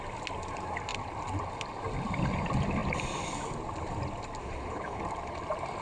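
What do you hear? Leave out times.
Muffled underwater sound through a diving camera's housing.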